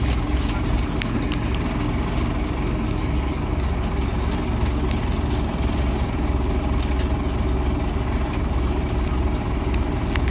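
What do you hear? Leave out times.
Inside a Scania NewOmnicity city bus: the engine running with a steady low hum.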